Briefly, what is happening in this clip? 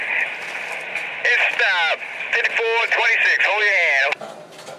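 Freight train cars rolling slowly past on the rails with light clicks and clanks.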